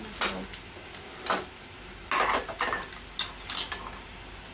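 Tableware clinking: a fork and spoon knocking against glass and ceramic bowls, about six short sharp clinks, the loudest about halfway through.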